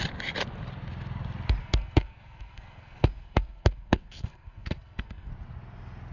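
Claw hammer striking roofing nails in asphalt shingles: about ten sharp metal knocks, in quick runs of three or four, over a steady low rumble.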